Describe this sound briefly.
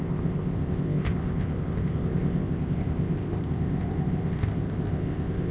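Side-by-side UTV engine running steadily while driving slowly over a creek trail, heard from inside the cab, its pitch drifting up and down a little with the throttle.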